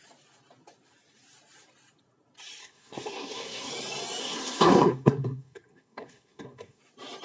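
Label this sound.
jigsaw shoe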